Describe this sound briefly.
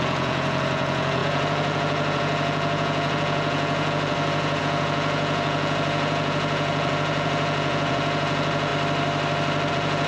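Massey Ferguson 265's three-cylinder Perkins diesel engine idling steadily, warmed up after about ten minutes of running.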